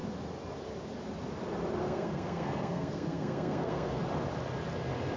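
Steady low outdoor rumble of open-air golf-course ambience, with wind on the microphone, getting slightly louder in the second half.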